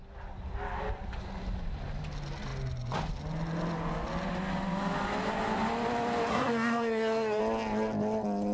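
Peugeot rally car's engine approaching on a gravel stage. It drops in pitch as the revs fall off, gives a sharp crack about three seconds in, then pulls hard with a steadily rising pitch as it accelerates past. The tyres hiss on loose gravel under it.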